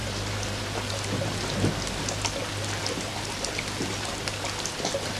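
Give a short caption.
Steady light rain, with scattered drops pattering, over a low steady hum.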